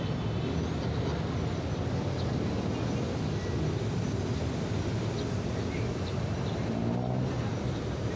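Steady low rumble of city traffic noise, with a louder, rising engine-like tone swelling briefly about six and a half seconds in.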